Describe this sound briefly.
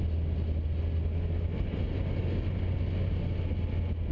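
Car engine being driven hard through an autocross course, under a heavy low rumble.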